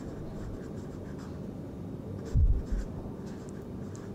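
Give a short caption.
Felt-tip marker writing on paper: faint, quick scratchy strokes as a line of handwriting is written out.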